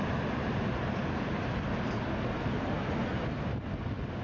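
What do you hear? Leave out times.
Steady roar of Niagara Falls' falling water, an even rushing noise that holds level without rising or falling.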